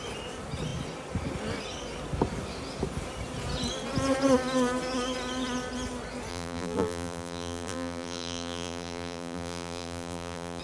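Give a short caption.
Honeybees buzzing around an opened hive as a frame is lifted out.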